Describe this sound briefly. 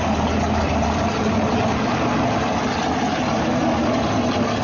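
1967 Camaro SS drag car's engine running steadily at low speed as the car rolls along.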